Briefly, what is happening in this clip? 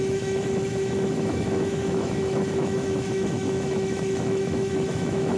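Quadcopter's electric motors and propellers droning steadily in flight, heard up close from a phone mounted beneath it, with one strong held pitch over a rushing noise. The motors are working hard to carry the heavy phone payload.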